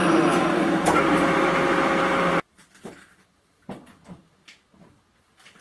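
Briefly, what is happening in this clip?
Metal lathe running while a twist drill bores into a steel pulley, a steady mechanical noise with a few held tones.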